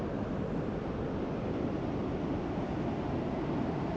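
Pacific Ocean surf washing up the beach and around a large beached redwood stump, a steady rush of breaking water.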